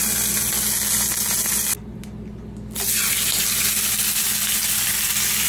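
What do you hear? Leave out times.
Thin-sliced ribeye frying in oil in a cast-iron skillet, a steady sizzle.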